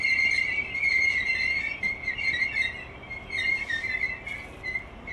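Railway coach wheels squealing against the rails as the train rolls slowly past: a high, wavering screech that swells and fades in repeated pulses.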